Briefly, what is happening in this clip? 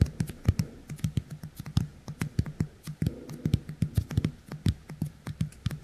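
Yōkai kemuri toy.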